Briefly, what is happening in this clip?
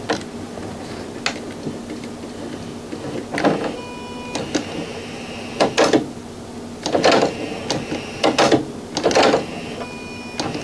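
Grundig FineArts CD11 CD player's disc-drawer mechanism: many plastic clicks and knocks as the tray is worked by hand and closes.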